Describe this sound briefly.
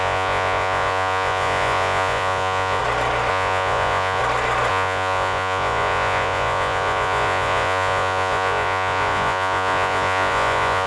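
Central Machinery 4x6 horizontal metal-cutting band saw running steadily just after being switched on: an even motor hum with the whirring whine of the blade and drive.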